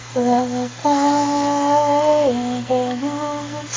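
A person humming a slow lullaby tune: a couple of short notes, then a long held note that drops lower, then a few more short notes.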